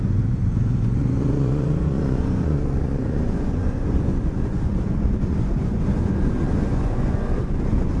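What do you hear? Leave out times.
Honda Africa Twin DCT's 998 cc parallel-twin engine accelerating hard from a standstill. The revs climb in two long pulls.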